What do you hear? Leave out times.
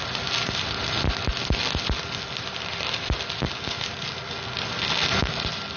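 Stick-welding arc from a MultiPro Solid 125 A-ST IGBT inverter welder, burning a 4 mm electrode at the machine's 125 A maximum.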